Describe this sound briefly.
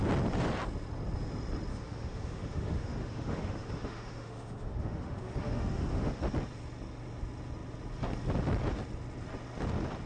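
Royal Enfield Continental GT 650's parallel-twin engine running steadily at highway cruising speed, with wind buffeting the microphone in gusts that swell and fade.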